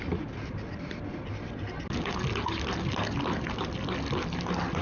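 Wet, sticky slime being stirred and squeezed by hand in a glass bowl. About two seconds in it turns into a dense run of small squelches and crackles.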